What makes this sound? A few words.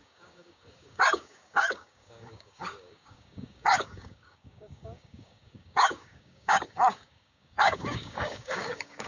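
dog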